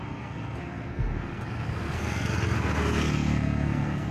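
A motor vehicle passes close by on the road, its noise swelling to a peak about three seconds in and then fading, over a steady background of street traffic.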